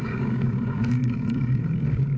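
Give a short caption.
Mountain bike riding fast over a dirt singletrack, heard through a mounted action camera.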